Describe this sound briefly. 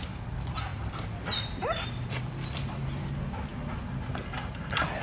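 Scattered rustles and clicks with two sharp knocks.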